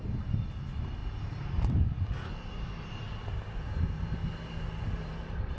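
Wind buffeting the camera microphone: an irregular low rumble, with a few light handling clicks about two seconds in.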